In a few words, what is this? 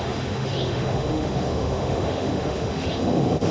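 bird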